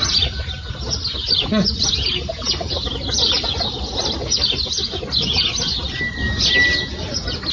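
Many small birds chirping and singing without pause, with a brief whistled note a little before the end. About one and a half seconds in there is one short low grunt-like 'huh'.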